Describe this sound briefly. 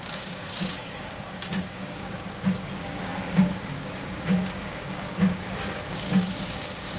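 Metal-spinning lathe running, with a steel forming tool pressed against the spinning sheet-iron kettle body, scraping and rubbing on the metal in uneven bursts. A regular low beat from the machine runs underneath.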